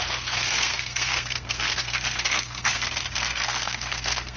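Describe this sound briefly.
Aluminium foil crinkling and crackling as hands fold and crimp it over the edges of a baking pan, in a continuous irregular rustle.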